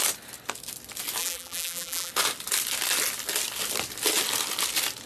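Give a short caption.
Plastic wrapper of a trading card pack crinkling and tearing as the pack is opened by hand, in irregular crackles.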